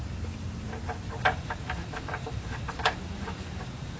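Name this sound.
drain plug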